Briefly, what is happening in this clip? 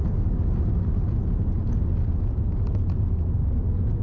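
Cabin noise aboard an Airbus A330neo landing, heard from beside the wing: a loud, steady low rumble from its Rolls-Royce Trent 7000 engines and the airflow.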